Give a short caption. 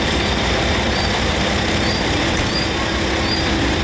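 HOT7000 Super Hakuto diesel railcar's engine running at idle.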